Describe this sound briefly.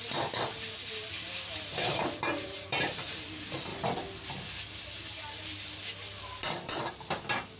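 Noodles being stir-fried in a metal wok: a metal ladle scrapes and clanks against the wok again and again over a steady sizzle.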